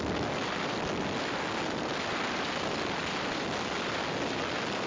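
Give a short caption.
Baja 272 powerboat running at speed: a steady engine drone under a heavy rush of wind on the microphone and water.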